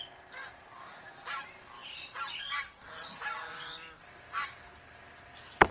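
Birds calling off and on in short, separate calls. Near the end comes a single sharp knock, the loudest sound, from a cleaver blade coming down on a wooden chopping block.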